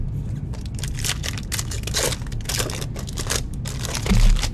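A baseball card pack's foil wrapper crinkling and tearing as it is ripped open by hand, in a run of short crackles, with a thump near the end.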